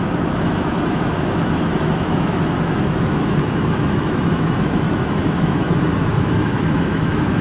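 Steady cabin noise of a jet airliner in flight: an even rush of airflow and engine drone with a low hum underneath, heard from a window seat.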